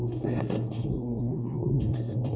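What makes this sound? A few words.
key fob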